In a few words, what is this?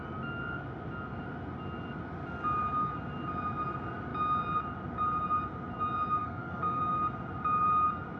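straddle carrier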